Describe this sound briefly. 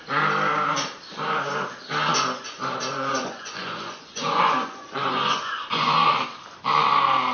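Puppies growling in play as they tug at a plastic ball between them.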